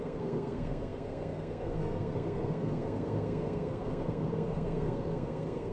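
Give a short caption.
Steady road noise of a car cruising on an expressway: a loud, even drone of tyres on asphalt with a low engine hum.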